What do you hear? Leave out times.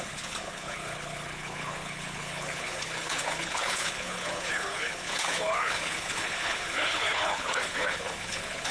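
Indistinct voices and handling knocks over a steady low hum.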